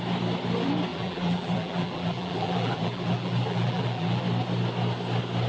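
Steady mechanical hum with a low droning tone and an even hiss, with a faint click near the end.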